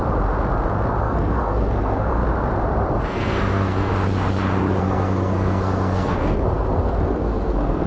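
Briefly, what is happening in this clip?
Strong freefall wind rushing over a body-mounted action camera's microphone during a tandem skydive, a loud, steady noise.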